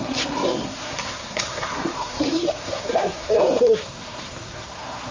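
Domestic pigeons cooing, a series of low coos in short clusters, the loudest about three and a half seconds in, with a few faint clicks.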